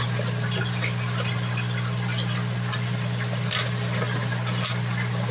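Pet mice scrabbling in wood-shaving bedding in a glass tank: a few faint, sharp clicks and rustles over a steady low hum.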